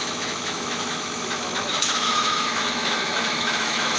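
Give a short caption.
A steady machine motor hum, with a few sharp metal clinks from the chain and steel beam.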